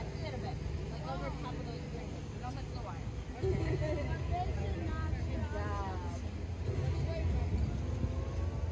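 Outdoor city ambience: people's voices in the background over a steady low rumble that gets louder about three and a half seconds in.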